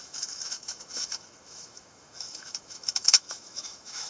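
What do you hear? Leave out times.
Black nylon knife pouch handled and opened: scratchy rustling and rasping of the fabric as the flap is pulled open and a small knife is drawn out.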